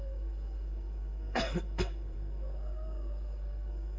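A person coughing twice in quick succession, about one and a half seconds in, the first cough the louder, over a steady low electrical hum.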